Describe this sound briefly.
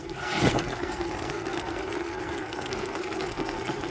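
Vegetables cooking in liquid in a pot.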